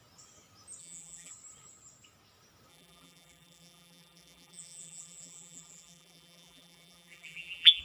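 Caged bulbul singing a loud burst of quick, sharply rising and falling whistled notes near the end. Two faint runs of thin, high chirps come earlier.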